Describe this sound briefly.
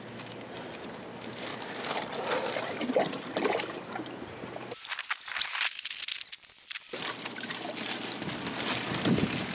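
Seawater splashing and trickling as a plastic bag is dunked and rinsed over the side of a boat, with irregular splashes and crinkles of plastic.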